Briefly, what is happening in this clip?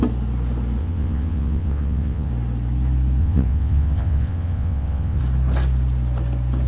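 Diesel engine of a compact earthmoving machine running steadily.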